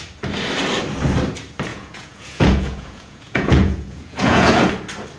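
Plastic cabinet of a Super Asia SD-550 spin dryer being shifted and turned by hand, with rough scraping and several hollow knocks.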